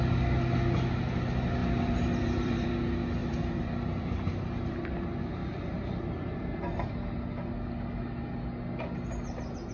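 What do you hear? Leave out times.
Diesel engine of a tamper (track maintenance machine) running steadily as it pulls away, its hum fading as it recedes.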